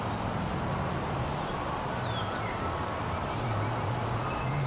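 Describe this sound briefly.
Woodland birds calling in short, thin, descending chirps several times over a steady outdoor hiss.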